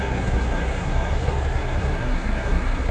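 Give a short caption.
Well-drilling rig's engine running steadily, a constant mechanical drone with a few held tones over it.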